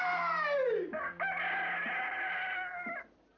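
A rooster crowing twice. The first crow falls away in pitch at its end, and the second, more level crow stops abruptly near the end.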